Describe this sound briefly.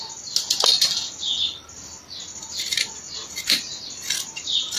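Tailoring scissors cutting through folded cotton fabric in a string of short, repeated snips.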